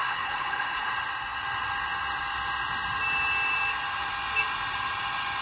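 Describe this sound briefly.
Steady electric whine and hum from the model railway stock on the layout.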